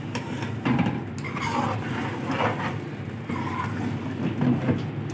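Metal ladle stirring a chicken curry in a metal pot, scraping and knocking against the pot several times, roughly a second apart, over a steady sizzle from the curry.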